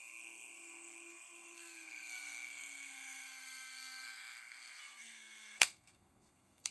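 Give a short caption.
A Dremel-type rotary tool whines at high speed as it cuts a groove into the plastic top of a Milwaukee M12 battery pack. Its pitch shifts and sags as the bit bites.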